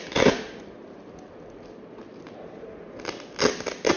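Chest auscultation recording of fine 'Velcro' crackles (rales): two bursts of crackling, one at the start and one near the end, with faint breath noise between. These end-inspiratory crackles are typical of pulmonary fibrosis and interstitial lung disease.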